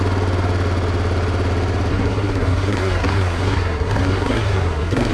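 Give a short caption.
Yamaha Grizzly 600 ATV's single-cylinder four-stroke engine running again after a no-start repair, first at a steady idle.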